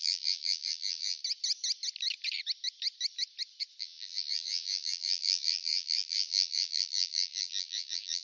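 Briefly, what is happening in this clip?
Swiftlet calls played as a swiftlet-farming call sound: a fast, unbroken run of short, high, twittering chirps, rhythmic and evenly spaced. It is an edited lure track made to draw swiftlets into a nesting house.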